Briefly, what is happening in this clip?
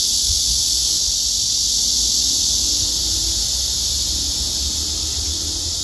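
Male cicadas singing.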